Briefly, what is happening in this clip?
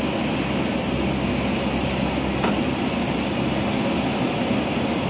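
Backhoe loader's diesel engine running steadily under load as its rear backhoe arm digs and dumps soil, with a few faint knocks.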